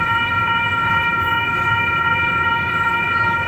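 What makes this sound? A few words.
train horn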